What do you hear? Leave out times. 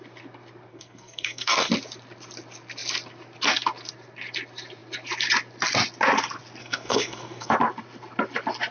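Trading-card box and packs being torn open by hand and the cards and hard plastic card holders handled: irregular crinkling, tearing and clicks. A faint steady low hum runs underneath.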